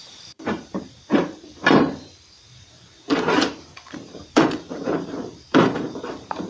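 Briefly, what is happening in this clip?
Steel pipe and angle-iron pieces being handled and set against each other.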